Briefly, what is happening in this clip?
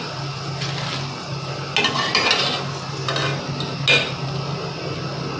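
Slotted metal spatula clinking and scraping against a metal wok while scooping fried pakoras out of the hot oil, a few sharp clinks spread through, over a steady low hum.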